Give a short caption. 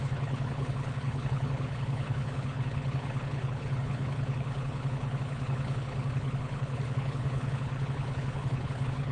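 John Deere diesel tractor engines running steadily, heard across several short clips; the engine note jumps to a different pitch at each cut. A couple of sharp knocks stand out.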